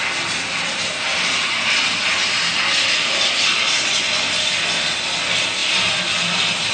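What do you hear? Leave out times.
Water spraying and gushing out of a drain pipe into a pit as the pipe is flushed, a steady rushing noise.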